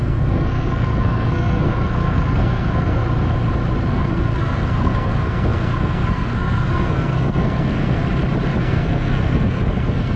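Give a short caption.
Ski-Doo Expedition SE snowmobile running at a steady trail-riding speed, heard from on board the sled: an even engine-and-track drone with a thin steady tone over it.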